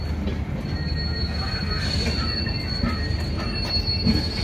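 LHB passenger coaches rolling past with a steady high-pitched squeal from the running gear over a low rumble of wheels on rail.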